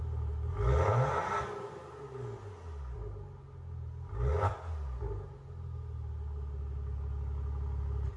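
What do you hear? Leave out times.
Maserati Ghibli S's twin-turbo V6 heard at its exhaust tips.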